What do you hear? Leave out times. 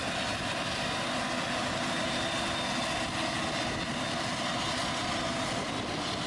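Claas Jaguar 950 self-propelled forage harvester chopping maize, its engine and chopper running with a steady humming drone and several held tones, with a tractor running alongside.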